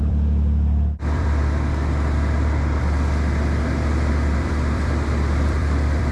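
Large fishing boat's engine running steadily underway, a strong low drone with the rush of the wake over it. There is a brief dip about a second in.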